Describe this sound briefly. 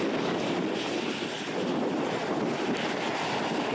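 Boeing 737-800's twin CFM56 turbofan engines running with a loud, steady roar as the airliner moves along the runway.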